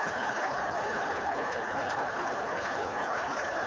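Steady crowd din filling a football stadium, with a few faint, brief whistle-like tones above it.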